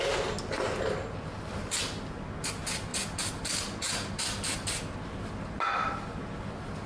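Aerosol brake cleaner sprayed in a string of about ten short squirts into a wheel hub's bearings, flushing out the old grease. A single sharp metallic clank follows near the end.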